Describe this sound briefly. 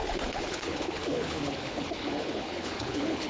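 Domestic pigeons cooing steadily.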